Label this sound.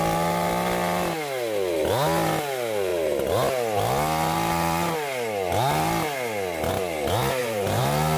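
chainsaw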